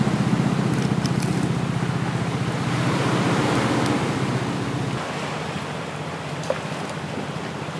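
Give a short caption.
Sea waves washing onto the shore.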